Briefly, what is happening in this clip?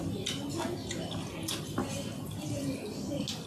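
Close-miked eating sounds: quiet chewing with a few sharp, irregular mouth clicks and smacks.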